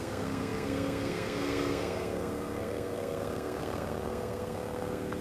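A faint steady drone of several held low tones, unchanging throughout, with a soft hiss swelling and fading about one to two seconds in.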